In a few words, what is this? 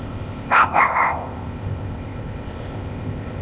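freight train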